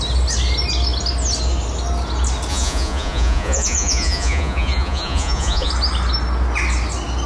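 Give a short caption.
Many wild birds singing and chirping together, a dense chorus of short high chirps and trills.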